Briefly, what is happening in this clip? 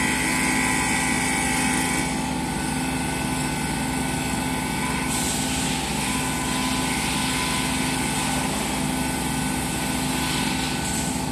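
Small CNC wood lathe running steadily while its automatic cutter turns a spinning wooden workpiece.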